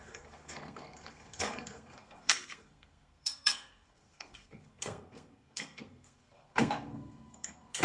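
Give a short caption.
A series of sharp metal clicks and knocks as the lathe's tool post and carriage are set up against the work.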